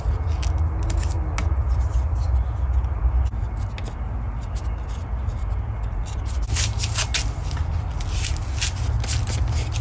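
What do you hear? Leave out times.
Short, irregular scraping and snipping strokes of a blade cutting and stripping bark from a small tree branch to prepare an air layer.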